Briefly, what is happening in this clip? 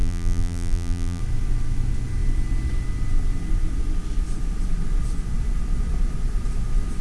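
Steady low rumble of a cruise ship's machinery.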